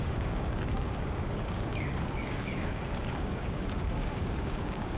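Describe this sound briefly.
Steady rain falling.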